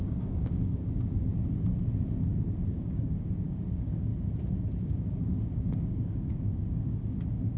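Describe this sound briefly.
Steady low rumble of cabin noise inside an Airbus A330-300 airliner on descent, heard from a window seat over the wing.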